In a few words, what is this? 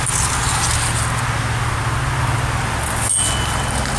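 hum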